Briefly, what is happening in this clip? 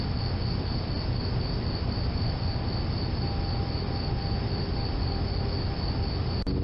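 Crickets chirping in a fast, even pulse on a summer night.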